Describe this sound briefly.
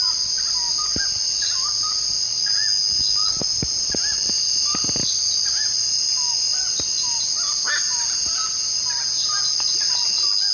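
Night insect chorus: a steady, high-pitched shrill of crickets with a fine pulsing texture, with many short chirping calls scattered lower down and a few faint clicks.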